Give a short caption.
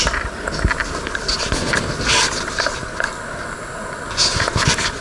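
Handheld camera being picked up and moved.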